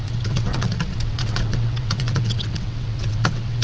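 Computer keyboard typing: a run of quick, irregular keystrokes, faint, over a steady low electrical hum.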